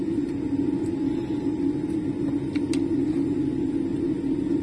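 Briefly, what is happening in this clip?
Steady cabin rumble inside a Boeing 787-8 airliner taxiing after landing, with a few faint clicks.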